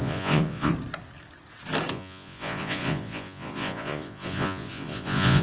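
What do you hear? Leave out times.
Irregular metal clicks and knocks of a wrench working the threaded fittings of braided steel water-supply hoses as they are unscrewed from a washing machine's inlet valves, with handling noise.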